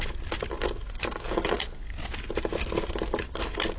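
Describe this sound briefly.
A snap-off utility knife blade shaving flakes off a ball of recycled soap made of pressed soap chunks: rough, crackly scraping strokes one after another.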